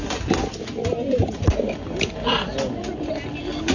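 A macaw making soft, low warbling and mumbling sounds that waver up and down in pitch, with scattered clicks and one sharp knock a little under two seconds in.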